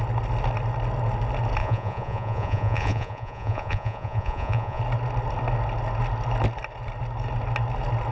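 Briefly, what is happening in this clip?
Steady low rumble of wind and road vibration on a handlebar-mounted GoPro Hero 4 as a bicycle rolls along a concrete sidewalk, with scattered short clicks and knocks from the bike going over the pavement.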